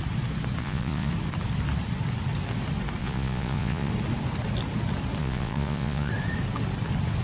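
Steady outdoor forest ambience: a low rumbling hiss with scattered faint clicks and one short rising chirp, broken by a brief drop to total silence near the end.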